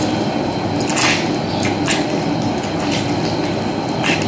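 Half a lemon squeezed by hand, giving three faint, short squelches as the juice drips into a small glass bowl.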